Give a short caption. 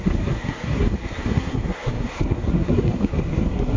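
Wind buffeting the action camera's microphone over the running engine of a Honda Africa Twin CRF1000L, a parallel-twin motorcycle, on the move.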